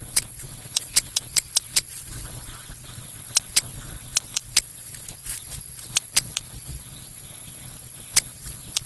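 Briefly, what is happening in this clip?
Computer mouse clicking: about thirty sharp clicks in uneven runs, many as quick pairs like double-clicks, over a faint steady hum.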